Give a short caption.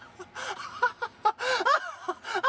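A person laughing: a long run of short snickers and giggles, one after another.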